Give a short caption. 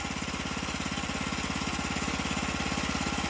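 Woodland Mills HM-126 bandsaw sawmill's gasoline engine running hard as the blade cuts through a log.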